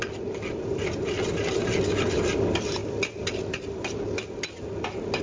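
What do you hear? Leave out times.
Mee goreng noodles sizzling in a wok while a steel spatula scrapes and clatters against the pan in quick, repeated strokes.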